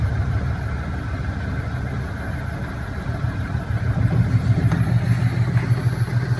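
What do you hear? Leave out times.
Homemade magnet-driven crankshaft machine running, its small 12 V electric motor spinning heavy flywheels: a steady mechanical hum with a fast, even pulsing.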